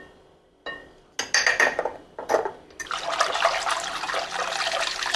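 A few ringing glassy clinks about one and a half seconds in, then from about three seconds a wire balloon whisk stirring sugar into warm water in a glass bowl: a steady watery swishing with light clinks of the wires on the glass as the sugar dissolves.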